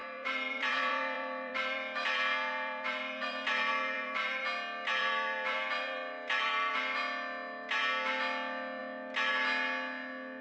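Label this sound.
church bell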